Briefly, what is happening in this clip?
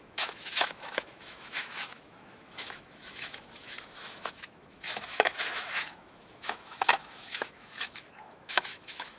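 Shovel digging into deep, dry snow: a series of sharp crunches and scrapes at irregular intervals as the blade cuts in and lifts the snow away.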